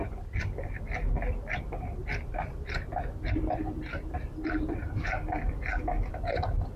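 Fingers stirring water in a small plastic bowl to dissolve emptied tetracycline capsule powder: faint, even swishing and light clicks against the plastic, about three a second.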